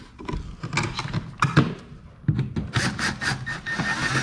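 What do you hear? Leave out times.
A plastic wall plate is handled with light clicks and scrapes.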